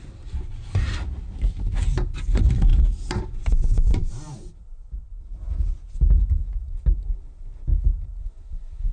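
Handling noise from a washing machine's corrugated plastic hoses: rubbing, rustling and knocking with heavy low thumps as the hoses are pushed into place and the inlet hose is screwed onto the supply valve. Dense for about the first half, then sparser scattered clicks and knocks.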